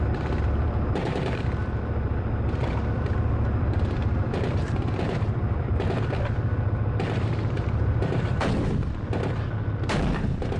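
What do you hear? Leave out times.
Gunfire on a tank range: many sharp cracks at irregular intervals.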